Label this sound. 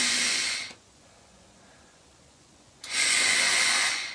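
inhalation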